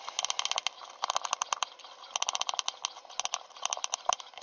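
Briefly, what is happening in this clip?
Kitchen knife slicing and coring green apples, in the hand and on a cutting board: crisp cuts through the fruit and clicks of the blade against the board, coming in irregular runs with short pauses.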